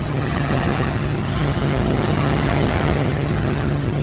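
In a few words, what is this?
ship engine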